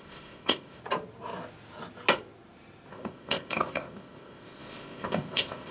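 Metal parts clinking and tapping as a turned, threaded stem is fitted and screwed into its mating piece held in a vise: a string of sharp clinks with light ringing, several in quick succession about three seconds in.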